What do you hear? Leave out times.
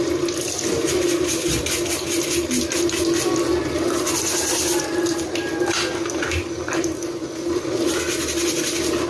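Tap water running and splashing while a mud crab's shell is scrubbed with a scouring pad, with quick scratchy scrubbing strokes.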